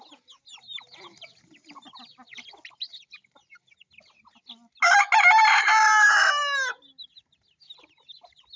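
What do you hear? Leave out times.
Chickens.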